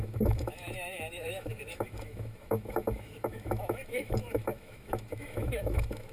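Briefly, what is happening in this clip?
Wind rumbling on an action camera's microphone, with many sharp knocks and taps and a boy's voice briefly.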